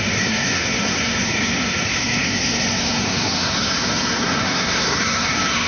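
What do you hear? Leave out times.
Kubota rice combine harvester's diesel engine running loud and steady close by.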